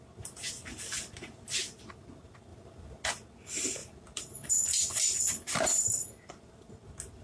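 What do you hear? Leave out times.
A tightly taped cardboard box being worked open.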